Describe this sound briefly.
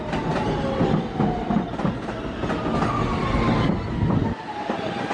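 R160B subway train pulling into the station. Its wheels knock irregularly over the rail joints, and the electric motor whine slides down in pitch as it brakes. The knocking spaces out as the train slows.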